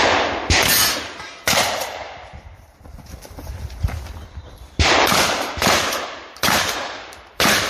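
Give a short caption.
Shotgun shots fired at close range in a string of about ten, each with a sharp report and a trailing echo.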